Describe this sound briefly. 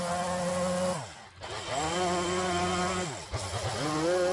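Echo CS-3510 two-stroke chainsaw carving into a wooden stump, its engine revving up and falling back again and again as the chain cuts. The sound breaks off briefly several times.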